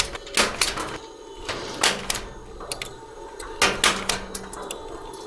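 Punch-down tool snapping network cable wires into place in the back of a Cat 6 patch panel: about five sharp clicks at uneven intervals.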